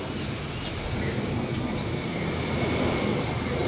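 Steady wind noise rumbling on the microphone in an open garden, with faint high bird chirps repeating above it.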